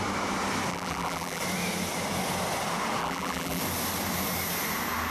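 South Western Railway Class 455 electric multiple unit moving along the platform: a steady rush of wheel and motor noise, with a faint high whine setting in about three and a half seconds in.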